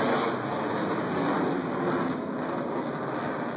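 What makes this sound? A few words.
jet engine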